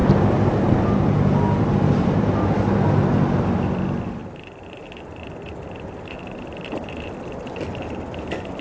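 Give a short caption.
Street traffic at a city intersection: road noise with the steady low hum of a vehicle engine running.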